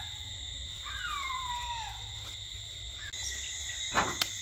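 Evening insect chorus of crickets, a steady high trilling, with a falling call heard twice in the first half, each about a second long. Two short knocks come about four and four and a half seconds in.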